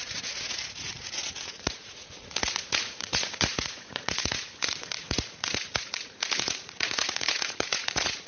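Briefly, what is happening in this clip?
Crackling fountain (a Ravikannan 'Tweet' mini fountain) firing from the ground.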